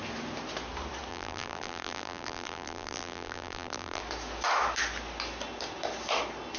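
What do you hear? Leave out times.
Hands massaging a man's head: a string of small crisp taps and clicks of fingers working through the hair and on the scalp.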